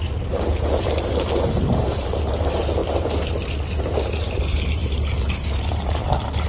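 Water from a garden hose pouring and trickling into a plastic bowl, over a soapy plush toy that is being rinsed and squeezed.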